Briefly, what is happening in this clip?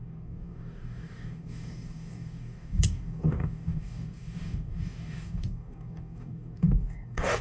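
Sealed cardboard trading-card boxes being handled.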